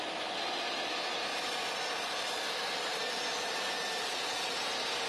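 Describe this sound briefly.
A few light clicks.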